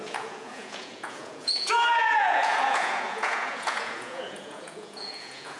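Table tennis rally: the ball clicks off bats and table at an uneven pace. About two seconds in comes a loud shout with falling pitch. Brief high squeaks of shoes on the court floor are heard twice.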